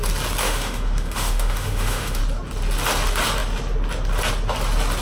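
Clear plastic packaging bag crinkling and rustling in short irregular bursts as hands open it and pull a shirt out.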